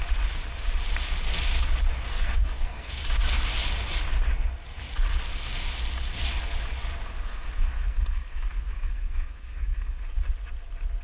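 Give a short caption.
Wind buffeting an action camera's microphone while cycling along a gravel trail.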